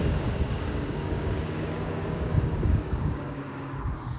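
A motor vehicle running with a low rumble, getting quieter after about three seconds.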